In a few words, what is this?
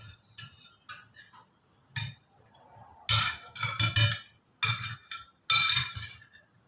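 spoon and bowl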